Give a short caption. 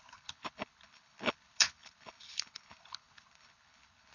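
Spring-loaded desoldering pump (solder sucker) firing.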